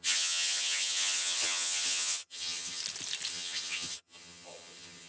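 Hot oil in a wok sizzling hard as chopped aromatics are dropped in, with a few light clicks of a spatula. The sizzle starts suddenly, then cuts off abruptly twice and comes back quieter each time.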